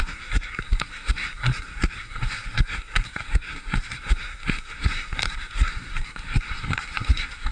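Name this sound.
footsteps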